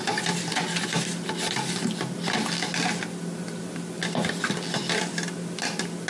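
A metal spoon clicking and scraping against an egg and a plastic cup as the egg is turned in dye. The taps are light and scattered, with a few sharper clicks near the end.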